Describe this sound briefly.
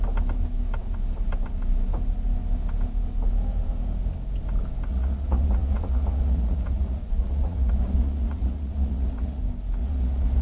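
Car interior sound picked up by a dashcam's built-in microphone while driving slowly: a steady low engine and road rumble with a constant hum, and frequent small clicks and rattles.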